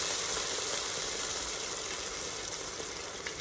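Water being poured into a hot pot of onion, celery and garlic softened in oil, sizzling steadily as it hits the hot fat and slowly dying down.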